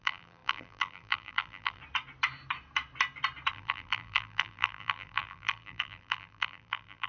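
Slowed-down recording of a bicycle chain played from separate speakers as two out-of-sync clicking sounds, about four clicks a second together, over a low hum.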